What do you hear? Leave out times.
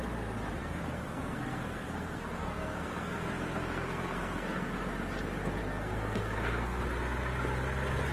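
Sierra pickup's Duramax turbo-diesel engine running at low revs under load, its pitch stepping up and down a few times, while the tyres crunch over dirt and rocks.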